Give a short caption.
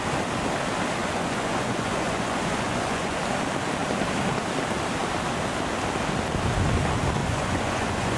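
Muddy floodwater rushing through rapids in a swollen stream: a steady, unbroken rushing noise.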